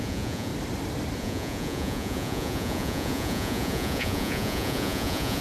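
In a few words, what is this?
rushing water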